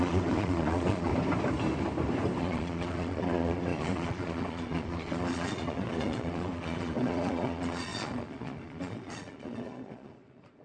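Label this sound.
train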